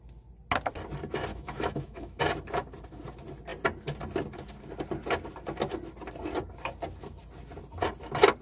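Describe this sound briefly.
Rapid, irregular clicking and rattling of plastic retaining clips being worked out of a car's trunk lid by hand, to free the reverse-light panel.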